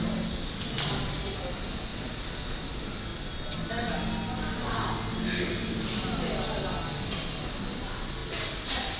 In the bus station hall, Traffic Sound